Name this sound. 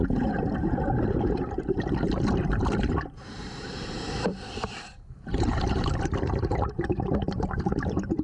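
water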